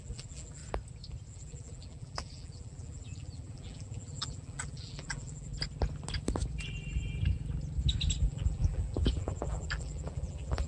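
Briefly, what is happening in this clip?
Handling noise as a small freshly caught rohu is unhooked by hand in long grass.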